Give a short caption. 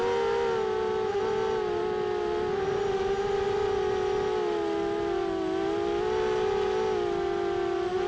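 ImmersionRC Vortex FPV racing quadcopter's brushless motors and Gemfan 5x4 propellers whining loudly, heard from the aircraft's own camera, the pitch wavering up and down with the throttle as it flies.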